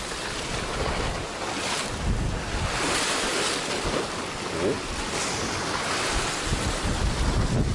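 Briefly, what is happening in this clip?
Sea surf washing and foaming over shoreline rocks, with gusts of wind buffeting the microphone.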